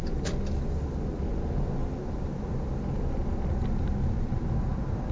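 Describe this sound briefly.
Car driving, heard from inside the cabin.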